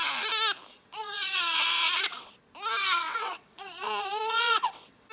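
Newborn baby crying: loud, pitched wails, four long cries of about a second each with short pauses between, then a brief one near the end.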